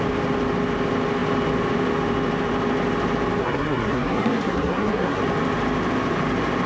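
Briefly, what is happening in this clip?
Tour boat's engine running at steady cruising speed: a loud, even drone with a low hum held throughout.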